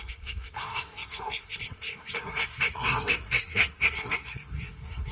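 A flock of ducks and geese calling: many short quacks and honks in quick succession, overlapping.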